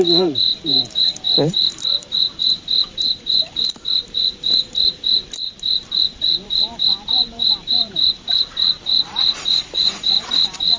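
A cricket chirping in a steady, even rhythm of about three to four short, high-pitched chirps a second.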